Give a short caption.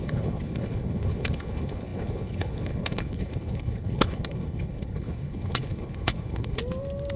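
Campfire crackling: a steady low rumble of burning with scattered sharp pops and cracks.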